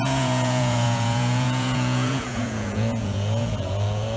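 Norton twin-rotor Wankel motorcycle engine running as the bike is ridden at low speed, with an even buzzing note. It holds steady revs, drops off about halfway through, then picks up again near the end.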